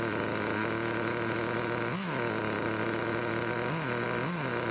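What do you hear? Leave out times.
Traxxas TRX 2.5 two-stroke nitro engine in a T-Maxx RC truck idling steadily, blipped into short revs more than a dozen times, the pitch jumping up and dropping straight back each time.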